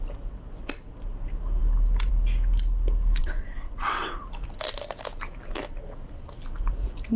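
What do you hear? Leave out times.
Close-miked eating of spicy braised shell-on seafood: bites and crunches through shell in clusters, with chewing and wet mouth sounds in between. A low steady hum runs underneath.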